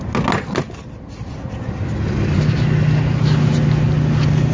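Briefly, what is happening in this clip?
Small ratchet wrench clicking in short runs, with metallic scrapes, as it works the mounting bolt of a camshaft position sensor.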